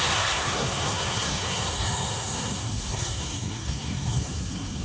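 Milk poured in a steady stream from a plastic packet into a steel pot: a continuous splashing hiss, loudest at first and slowly getting quieter.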